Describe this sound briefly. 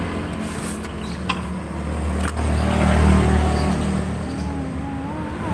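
Motor vehicle engines running past, a low hum that swells and fades several times.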